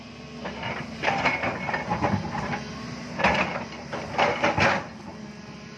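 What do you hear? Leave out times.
JCB crawler excavator's diesel engine running steadily while its bucket digs into a rocky hillside.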